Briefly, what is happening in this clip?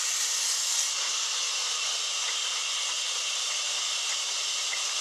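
Vertical band saw ripping a thick log lengthwise, its blade cutting through the wood with a steady, high-pitched hiss.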